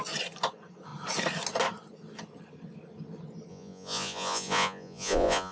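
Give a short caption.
A metal spoon stirs and turns cooked basmati rice in a steel pan, making irregular scrapes and clinks against the pan.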